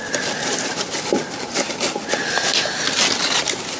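Crepe-paper strips rustling as they are handled and taped inside a tin can, with two sharp taps, the louder one near three seconds in.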